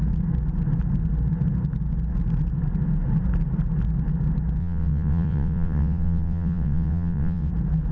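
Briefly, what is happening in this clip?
Wind buffeting the microphone of a Garmin VIRB action camera on a road bike riding at race speed: a loud, steady low rumble that does not let up.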